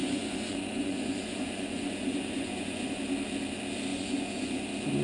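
Small wood lathe running steadily with a constant motor hum.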